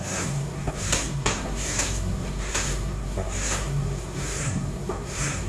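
Kitchen knife cutting on a wooden chopping board: soft scraping strokes and a few light knocks, about one a second.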